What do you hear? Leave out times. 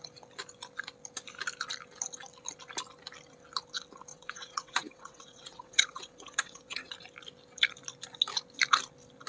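Two people chewing and crunching crispy batter-fried chicken wings close to the microphone: dense, irregular crackling crunches. A faint steady hum runs underneath.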